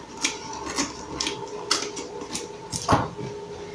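Scissors snipping through wrapping paper, trimming the excess from around a covered tin can: short sharp cuts about two a second, then a single knock near the end.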